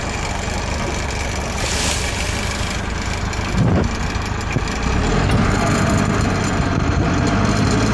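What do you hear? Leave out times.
International TD8G crawler dozer's diesel engine running steadily.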